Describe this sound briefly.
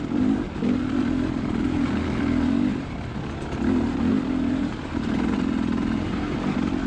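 Enduro dirt bike engine running under way, its pitch repeatedly rising and falling as the throttle is opened and closed over the trail, over a steady low rumble.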